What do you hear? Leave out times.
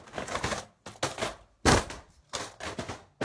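Cardboard chocolate advent calendar being handled and knocked close to the microphone.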